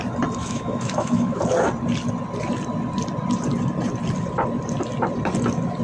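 Wooden spatula stirring saucy spaghetti carbonara in a nonstick frying pan: soft wet squishing of the creamy pasta with scattered light clicks of the utensil against the pan, the loudest about one and a half seconds in.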